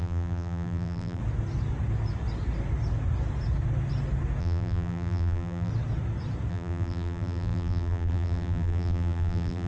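Low, steady rumble of a distant diesel locomotive approaching, with small birds chirping in short repeated notes, two or three a second.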